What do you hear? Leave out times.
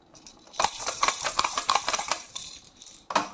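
Fisher-Price Stacking Action Blocks being turned and played with by hand: their plastic beads, roller and spinner rattle and click.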